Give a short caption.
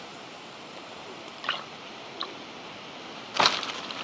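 A hand digging into wet mud and water in a crab hole, with scattered squelches and splashes.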